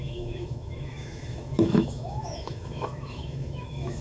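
A sharp click about two seconds in, then a softer second one, from handling a hot sauce bottle and metal spoon, over a low steady hum.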